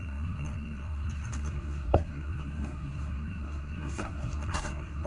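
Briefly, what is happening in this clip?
Handling noises of an unboxing: a few light taps and clicks.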